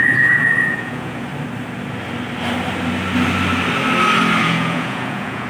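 A clear whistled note, falling slightly in pitch, lasting under a second near the start. Under it runs the low drone of a passing motor vehicle, which swells about halfway through and then eases off.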